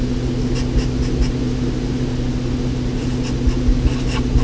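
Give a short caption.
Sharpie felt-tip marker writing on paper: faint, light strokes over a steady low hum.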